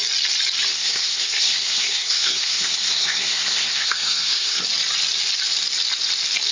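Pieces of pekasam (fermented fish) deep-frying in hot oil in a wok: a steady sizzling hiss with fine, continuous crackling.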